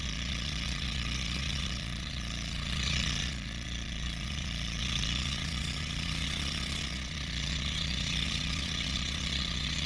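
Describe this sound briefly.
Engine of an Argo tracked ATV running steadily under way through deep snow.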